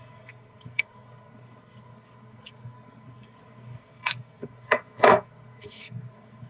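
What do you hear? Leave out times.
Hands handling the plastic tray and small wrapper of a DIY candy kit.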